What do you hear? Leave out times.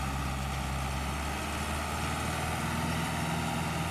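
John Deere 2130 tractor's three-cylinder diesel engine running steadily while pulling a baler through hay.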